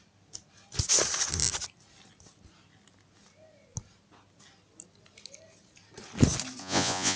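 Rustling, crinkling handling noise in two bursts, one about half a second in and a longer one near the end, with a sharp click in between.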